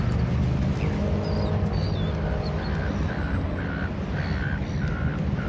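A gull calling in a series of short, harsh notes, about two a second, starting a couple of seconds in, with a few faint higher chirps before it. Underneath is a steady low rush of wind and surf.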